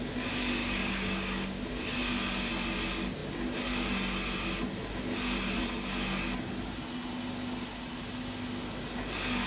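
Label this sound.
sandpaper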